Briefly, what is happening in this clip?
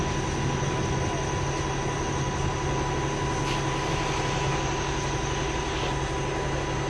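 Heavy engine running steadily at idle, a constant drone with a steady hum that neither rises nor falls.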